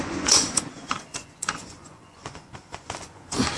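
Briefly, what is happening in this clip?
Ratchet wrench and spark plug socket clicking and clinking in irregular quick runs as a spark plug is turned down and tightened in the cylinder head of a Kia Sportage 2.0 engine.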